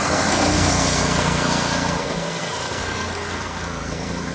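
Golf cart's small gas engine running hard as the cart slides through a turn and drives off. It is loudest about half a second in and fades as the cart pulls away.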